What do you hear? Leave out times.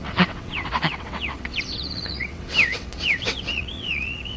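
Bird-like whistled chirps and gliding, wavering whistles repeating throughout.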